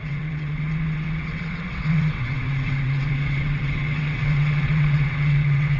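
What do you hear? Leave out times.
Mazdaspeed car's turbocharged four-cylinder engine droning inside the cabin at highway speed, over steady tyre and wind noise. Its low hum shifts abruptly between a lower and a higher pitch several times.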